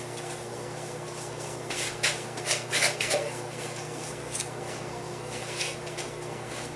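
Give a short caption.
A spatula scraping and tapping a thick, crumbly oat topping out of an upturned plastic mixing bowl, the clumps dropping onto the fruit below in irregular strokes. A steady low hum runs underneath.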